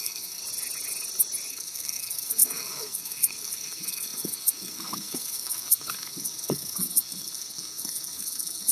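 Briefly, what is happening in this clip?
Night insect chorus in the rainforest.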